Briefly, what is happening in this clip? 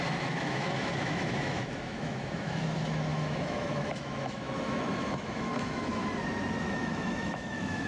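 Tatra trams running past on street track, several passes in a row. The electric traction motors whine, rising and falling in pitch as the trams pull away and slow, over the rumble of the wheels on the rails.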